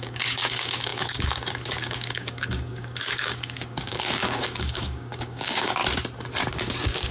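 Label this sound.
foil wrapper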